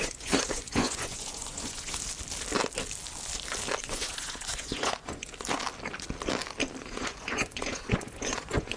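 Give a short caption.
Close-miked mouth sounds: sips and swallows of water from a glass with scattered small clicks.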